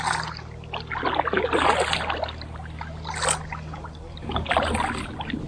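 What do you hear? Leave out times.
Kayak paddle strokes.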